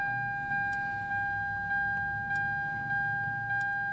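Car warning chime dinging over and over, about one and a half dings a second, each a two-tone ding that fades before the next.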